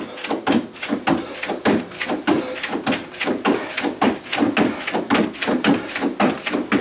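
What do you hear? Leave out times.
Bare feet landing on an aerobic step platform and the floor in quick hop-and-switch foot changes.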